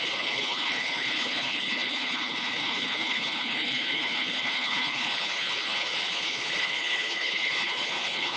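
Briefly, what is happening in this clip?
M35A2 army truck's turbocharged multifuel inline-six diesel running steadily.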